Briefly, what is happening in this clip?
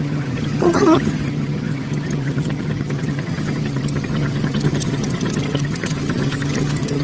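Batter-coated banana pieces deep-frying in hot oil in a pan: a steady crackling sizzle with scattered small pops, over a steady low hum.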